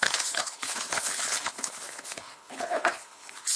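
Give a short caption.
Paper instruction sheets rustling and crinkling as they are handled and flipped over.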